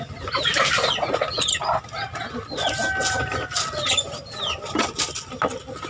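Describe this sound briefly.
Chickens clucking.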